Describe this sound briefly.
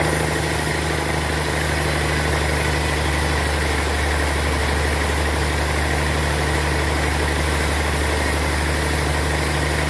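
Band sawmill running steadily while its blade saws a large block of suar wood, a level machine hum.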